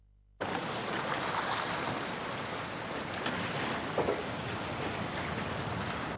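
Steady wash of sea and wind on the microphone, starting suddenly about half a second in.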